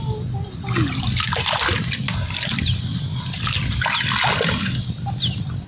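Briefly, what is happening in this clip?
Footsteps and rustling through wet grass and lotus leaves in a marshy field.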